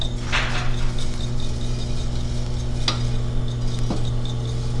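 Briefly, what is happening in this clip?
Kitchen utensils and dishes clinking and knocking now and then, over a steady low hum.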